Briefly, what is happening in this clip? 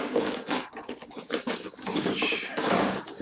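Corrugated cardboard shipping box being opened: its tear strip pulled along the edge.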